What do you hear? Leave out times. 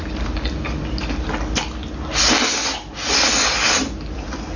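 Close-miked eating of saucy black bean noodles: wet slurping and chewing, with chopsticks and a spoon clinking against a glass bowl.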